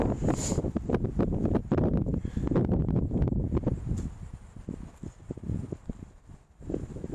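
Wind buffeting the camera's microphone in gusts. It eases off for a couple of seconds past the middle and picks up again near the end.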